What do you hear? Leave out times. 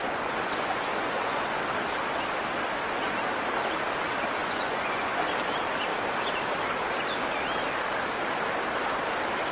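Mountain creek flowing: a steady rush of water, with faint small splashes here and there.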